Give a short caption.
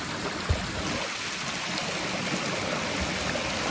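Water flowing and trickling over rocks in a shallow stream fed by a small waterfall, a steady rush.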